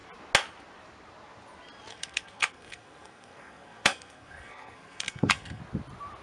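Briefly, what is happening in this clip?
Airsoft gun firing.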